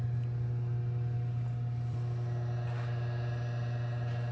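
Steady low hum with several fainter steady tones above it, unchanging throughout.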